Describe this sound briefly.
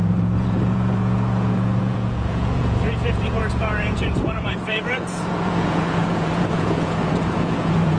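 1966 Corvette L79's 327 cubic-inch, 350 hp V8 running through side exhaust pipes while the car is driven, heard from inside the car.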